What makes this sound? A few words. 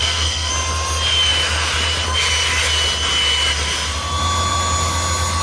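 electric motor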